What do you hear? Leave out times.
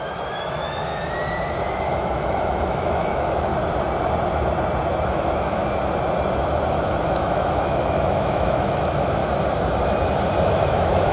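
Twin-engine jet airliner taking off.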